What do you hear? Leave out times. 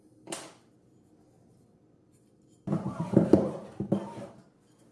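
Hands handling a guide scope and its plastic mounting plate.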